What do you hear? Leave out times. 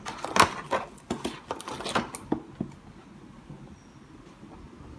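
Handling noise from a cardboard toy box and plastic animal figurines being moved about.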